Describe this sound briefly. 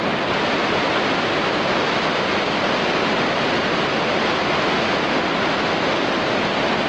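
Steady, even rush of water with no changes, from the river and falls of Iguazu Falls.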